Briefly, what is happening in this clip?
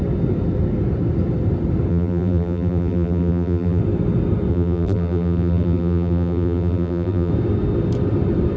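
Jet airliner in flight heard from inside the cabin beside the wing: a steady deep rumble of engine and air noise with a faint constant hum over it.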